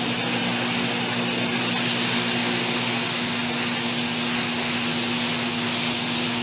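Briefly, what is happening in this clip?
Spray gun hissing as it lays a coat of shellac sealer on a tabletop.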